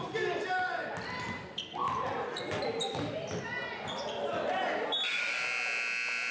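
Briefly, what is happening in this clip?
Voices and a basketball bouncing on a gym floor.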